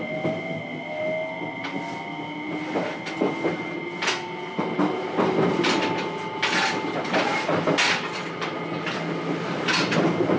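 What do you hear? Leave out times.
Interior running sound of a JR Kyushu 303 series electric train in motor car MoHa 303-1: the Hitachi IGBT VVVF inverter and traction motors whine in rising tones as it gathers speed.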